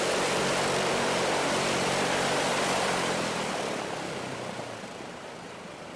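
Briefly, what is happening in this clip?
Lockheed P-38F Lightning's twin Allison V-1710 liquid-cooled V-12 engines running steadily with propellers turning.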